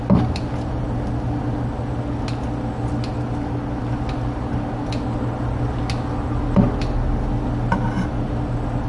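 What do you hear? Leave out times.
Kitchen handling sounds.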